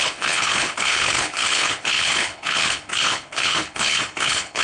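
Hand ratchet wrench being worked back and forth to loosen a nut on a motorcycle springer fork, a steady run of rasping ratchet strokes at about two to three a second.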